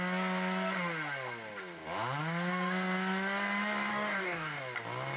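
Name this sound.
chainsaw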